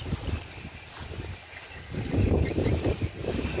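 Wind buffeting the microphone: an uneven low rumble that swells and fades, loudest about two and a half to three and a half seconds in.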